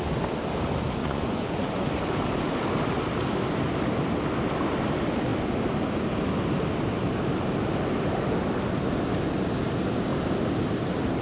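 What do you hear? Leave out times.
Water rushing steadily over a dam spillway and through shallow rocky rapids, a loud unbroken wash of white water.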